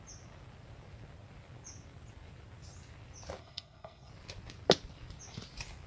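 A small bird giving a handful of short high chirps a second or so apart over quiet ambience, with scattered sharp clicks in the second half, the loudest about five seconds in.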